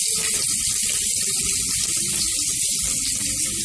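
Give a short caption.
Sliced onions sizzling in hot oil in a pressure cooker: a steady hiss that slowly grows quieter.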